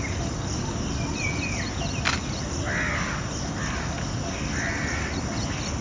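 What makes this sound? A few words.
bird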